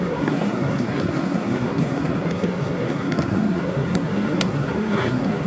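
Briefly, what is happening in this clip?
Bus engine and road noise heard inside the cabin: a steady drone with scattered short rattles and clicks.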